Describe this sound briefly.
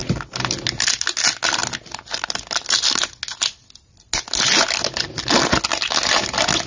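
A foil trading-card pack (Panini NBA Hoops) being torn open and its wrapper crinkled by hand. A few light handling clicks come first.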